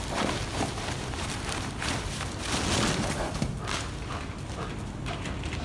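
A horse walking on soft indoor-arena footing: a few scattered, quiet hoof thuds, with the rustle of a plastic tarp slipping off its back.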